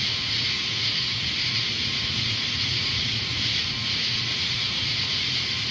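Steady, high-pitched hiss of outdoor night ambience with a low hum beneath it, unchanging throughout, with no thunder.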